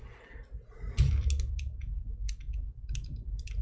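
Irregular clicks of a computer keyboard and mouse being worked, a scattering of sharp short clicks, with a dull low bump about a second in.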